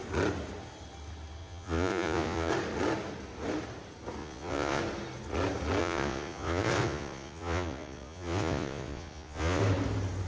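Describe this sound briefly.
Monster truck engine revved hard again and again.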